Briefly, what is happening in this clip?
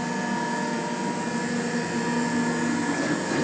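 CNC router running under test.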